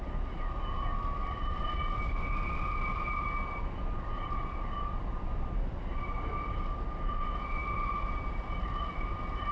Tallinn-Helsinki ferry
on a sea road to Helsinki
Kelnase, Harju maakond, Estonia, October 2017